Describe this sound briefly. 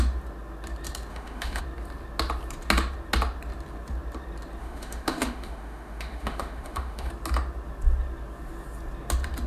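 Typing on a computer keyboard: quick runs of key clicks in irregular bursts, with short pauses between them.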